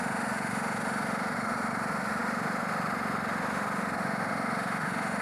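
Ride-on lawn mower's engine running steadily as it tows a loaded sled across grass.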